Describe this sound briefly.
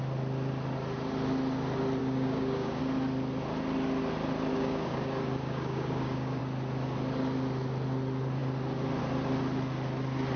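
2005 Husqvarna lawn tractor's 24 hp Briggs & Stratton V-twin engine running steadily under mowing load as the tractor drives across the lawn.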